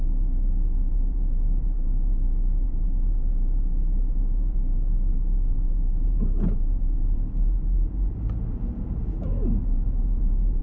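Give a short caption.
Steady low rumble of a car idling, heard from inside the cabin.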